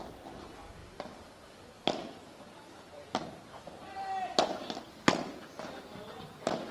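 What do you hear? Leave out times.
Padel rally.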